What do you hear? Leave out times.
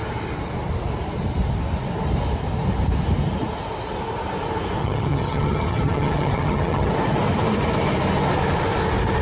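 A Freightliner Class 66 diesel locomotive.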